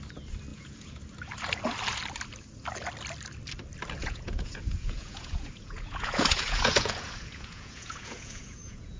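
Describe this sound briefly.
Water splashing in several loud bursts as a hooked bass thrashes at the surface beside a fishing kayak, over a steady low rumble.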